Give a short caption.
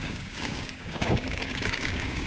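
Mountain bike being ridden over a dirt trail: steady tyre and rattling noise with frequent sharp knocks as the bike goes over bumps and roots.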